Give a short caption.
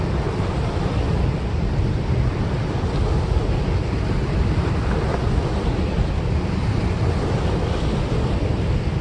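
Steady rush of turbulent water churning out of a dam spillway, a loud, even whitewater noise with no breaks.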